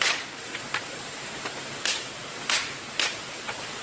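Sharp, short knocks at irregular intervals, the loudest about a quarter of a second in and three more in quick succession near the end, over a steady background hiss.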